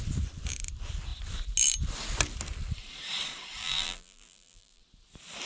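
Spinning reel being cranked to retrieve a wobbler, its gears whirring in stretches. A low rumble fills the first half.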